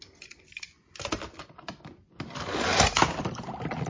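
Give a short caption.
Die-cast toy car handled and pushed along a plastic toy track: scattered light clicks.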